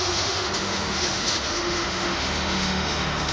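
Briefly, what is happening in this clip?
Water gushing from a garden hose and splashing while a dog is washed, a steady rushing with a faint steady hum underneath.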